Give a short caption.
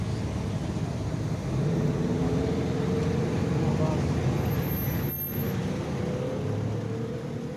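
Cars driving past through a city intersection.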